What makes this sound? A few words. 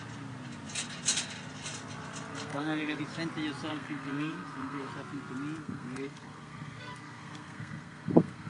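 voices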